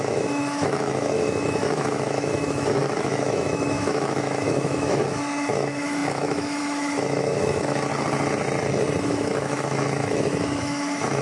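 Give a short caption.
Electric hand mixer running steadily, its beaters whipping cream in a bowl, with a constant motor whine and whir.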